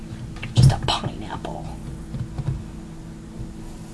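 Soft handling sounds as canned pineapple rings are pressed into a metal baking pan over a sticky brown-sugar caramel, with a sharp knock about a second in and a few lighter clicks after it, over a low steady hum.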